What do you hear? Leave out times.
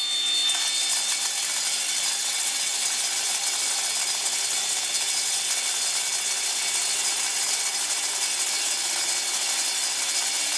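Table saw running with its blade cutting a square pine blank that a drill spins through a rounding jig, shaving it into a round dowel.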